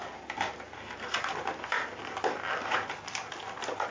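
Stiff clear plastic blister packaging crinkling and crackling as it is handled, bent and pulled apart by hand, in a dense run of irregular crackles.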